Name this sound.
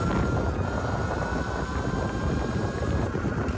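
electric motorbike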